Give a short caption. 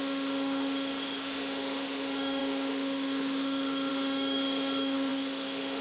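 Cordless battery leaf blower running flat out with a steady whine over a rush of air, blowing a pile of dry leaves.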